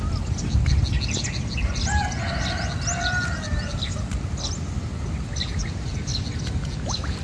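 Small birds chirping over a low, steady rumble.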